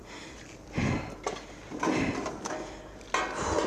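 Handling noise from a police body camera during a struggle on the floor: clothing rubbing over the microphone and the knocks and rattles of gear, in irregular bursts, loudest near the end as the camera is jolted.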